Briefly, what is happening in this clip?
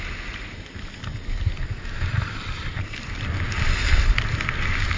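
Völkl skis hissing and scraping over packed snow during a downhill run, with wind buffeting the microphone.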